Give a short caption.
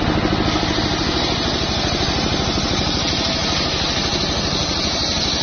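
Homemade engine-driven circular sawbench running steadily while its large blade rips a jowar log lengthwise.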